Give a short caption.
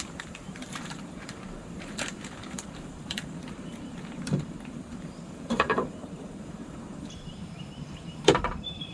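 Plastic cooking bag crinkling and rustling in bursts as fish is sealed inside it.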